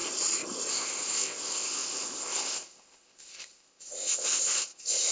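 Water spraying from a hose onto rock-tumbler stones and barrels being rinsed: a steady hiss that cuts off about halfway through, then two more spurts near the end, the last one the longest.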